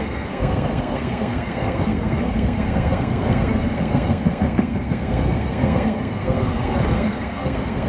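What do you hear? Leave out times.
Freight train wagons rolling past at speed, their wheels clattering rhythmically over the rail joints. The sound stays loud and steady.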